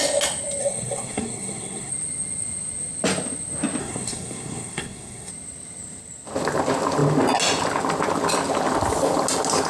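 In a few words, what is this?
cooking pot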